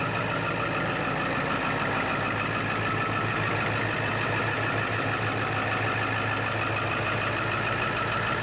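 Ford F-350 Super Duty's 7.3-litre Power Stroke turbo-diesel V8 idling steadily.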